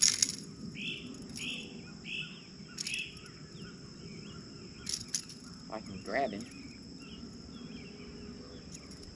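Outdoor ambience of a steady high insect drone, with a bird giving four short calls in quick succession from about half a second in. A few sharp short noises stand out, the loudest just under half a second in.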